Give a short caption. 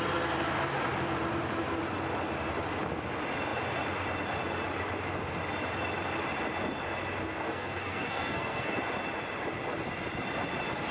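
Diesel locomotive of a passenger express train passing close by.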